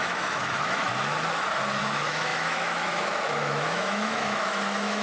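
Ford Ranger pickup's engine revving up and down several times as it pulls forward out of a boggy, icy rut against a winch line. A steady rushing hiss runs under the engine.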